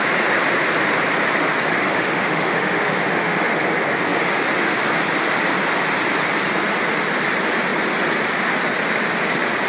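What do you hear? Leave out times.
Steady rushing of a waterfall, water pouring over rock ledges.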